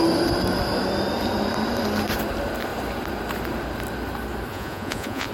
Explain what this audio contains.
Sound effects > Vehicles
07tram leavinghervanta
A tram is speeding up. In the audio there is also footsteps and a bit of rattling. Recorded in Tampere with a samsung phone.